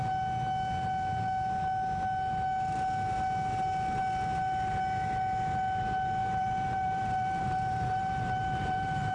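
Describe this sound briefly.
Level-crossing warning siren sounding one loud, unbroken steady tone, signalling an approaching train, over the low rumble of motorcycle traffic waiting at the barrier.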